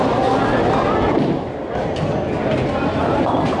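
Voices and chatter in a bowling alley's large hall, with one sharp knock about one and a half seconds in.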